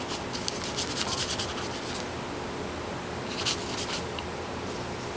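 Brush strokes of gouache on paper: a quick run of rubbing, scratchy strokes over the first two seconds, then a few more about four seconds in.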